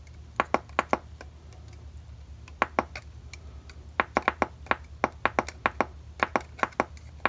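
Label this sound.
model locomotive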